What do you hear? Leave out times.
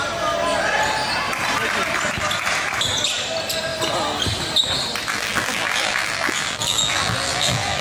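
Live basketball game sounds in a large gym: a ball bouncing on the hardwood court in repeated knocks, with players' shouts and calls mixed in, echoing in the hall.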